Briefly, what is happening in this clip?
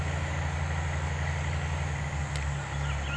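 Male blue-crowned trogon singing.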